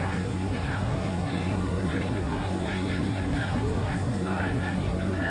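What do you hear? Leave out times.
Jump plane's engine and propeller droning steadily, heard from inside the cabin, with voices under the engine noise.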